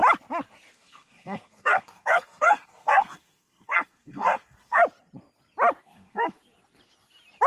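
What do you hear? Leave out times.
Dogs play-fighting: short, sharp, high barks and yelps in quick runs of three to five.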